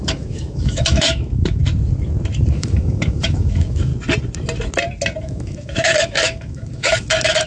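Metal cookware and utensils clinking and knocking together in a run of sharp, irregular knocks, several of them ringing briefly. The loudest come about a second in and again around five and a half seconds in.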